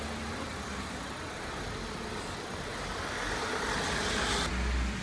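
A car driving past close on the street. Its tyre and engine noise builds over a couple of seconds and is loudest near the end, then drops off.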